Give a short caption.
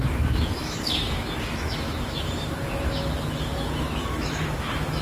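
Small birds chirping, a steady scatter of short high chirps over a low rumble.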